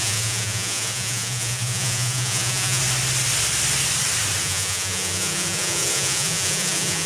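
Heavy rain hissing steadily, with the low hum of a vehicle engine running under it; the engine's pitch shifts about halfway through.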